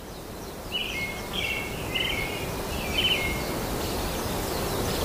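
Small birds chirping in a few short bursts of high notes over a faint, steady outdoor background noise that slowly grows louder.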